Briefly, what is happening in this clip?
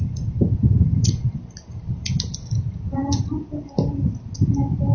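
Small crackles and clicks of a plastic-wrapped pack of AAA batteries being handled and unwrapped by hand.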